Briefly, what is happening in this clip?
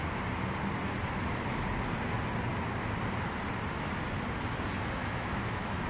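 Steady city road-traffic noise, an even rumble and hiss of distant vehicles.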